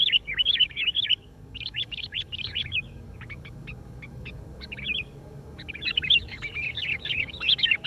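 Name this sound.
bulbul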